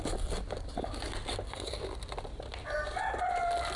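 Crinkling and rustling as the lids of instant-noodle cups are peeled back and the seasoning sachets handled. About three seconds in, a rooster crows: one long, steady-pitched call that is louder than the packaging.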